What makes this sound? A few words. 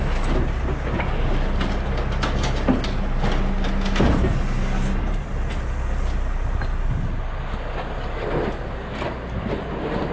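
truck engine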